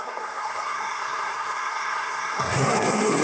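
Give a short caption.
Sieg SX2P mini mill spindle spinning up with a rising whine.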